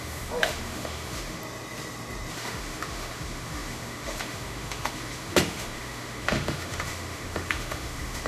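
Hands kneading seasoning into raw ground meat in a pan: soft squishing with scattered light clicks and taps, one sharper click about five and a half seconds in. A low steady hum runs underneath.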